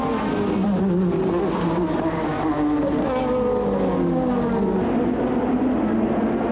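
A pack of turbocharged 1985 Formula One cars racing past at high revs. Several engine notes overlap and slide up and down in pitch as the cars pass and change gear.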